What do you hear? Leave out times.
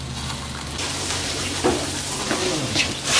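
Hamburger patty sizzling as it cooks on a burning wooden skateboard deck.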